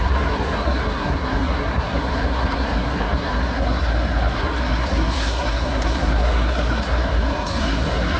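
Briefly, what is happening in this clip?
Union Pacific diesel-electric freight locomotives running as they pass, a steady heavy engine rumble with rail noise.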